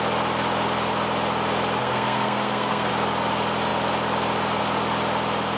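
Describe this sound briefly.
Briggs & Stratton 19.5 hp twin-cylinder engine of a Craftsman riding mower running steadily in place, at an even speed throughout.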